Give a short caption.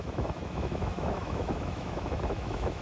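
Motorboat engine running with a steady low hum, under a constant rush of wind and water noise.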